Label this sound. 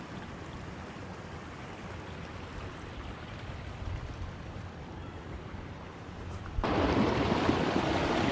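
stream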